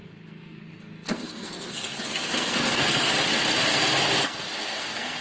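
1964 Volkswagen Beetle's air-cooled flat-four engine running after more than ten years in storage. It is revved hard from about a second in, climbs to a held high rev, then drops back sharply near four and a half seconds in and settles lower.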